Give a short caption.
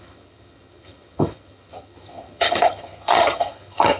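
A series of short knocks and clatters from plastic containers and tools being picked up and set down on a work table, about half a dozen in all.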